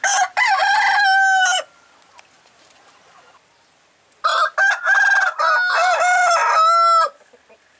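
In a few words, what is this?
rooster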